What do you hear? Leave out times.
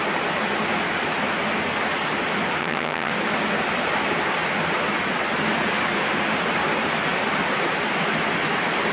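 Steady heavy rain, an unbroken hiss of falling water that shifts slightly in level a few times.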